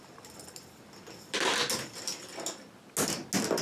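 A K'NEX ball rolling down a plastic K'NEX track, faintly rattling, with a sharp clatter about one and a half seconds in and two quick knocks near the end.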